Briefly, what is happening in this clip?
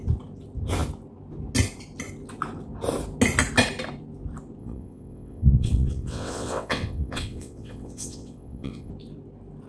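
Metal fork clinking and scraping on a ceramic plate, with close-up chewing and mouth sounds of someone eating noodles, in scattered irregular taps. A faint steady hum sits underneath.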